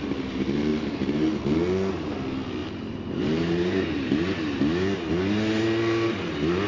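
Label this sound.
quad bike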